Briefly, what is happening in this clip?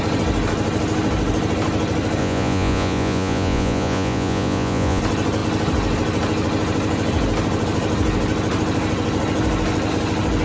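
Engine of a borewell drilling rig running steadily: an even hum with a regular low pulse beneath it.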